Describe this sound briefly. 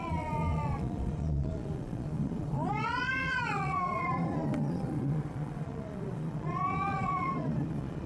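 Two cats, a black cat and a brown tabby, in a close standoff.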